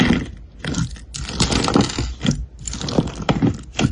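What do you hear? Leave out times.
Fingers squishing, poking and stretching slime in plastic tubs, making a run of wet crackles, clicks and small pops as jelly-cube and cereal mix-ins are pressed.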